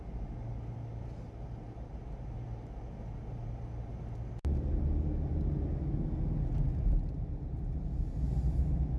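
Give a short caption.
Low, steady rumble of a car's engine and tyres heard from inside the cabin while driving through town.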